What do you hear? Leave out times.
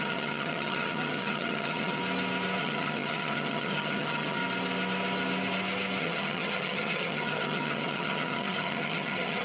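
Harrison lathe drilling into a spinning metal workpiece with a large twist drill under flowing coolant, running with a steady hum.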